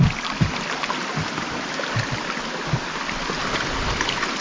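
Footsteps of a hiker going down a steep dirt trail: a few dull thumps, the loudest just after the start, over a steady hiss.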